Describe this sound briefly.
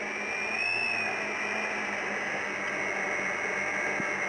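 Motors of a radio-controlled Short Solent model flying boat, running steadily with a high whine as it taxis on the water.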